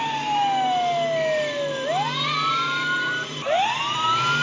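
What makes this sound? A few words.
siren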